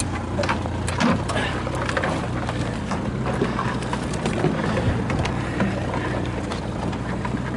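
Boat motor idling with a steady low hum, under scattered light clicks and clatters of crabs being handled in a wire crab ring, with one sharp knock about a second in.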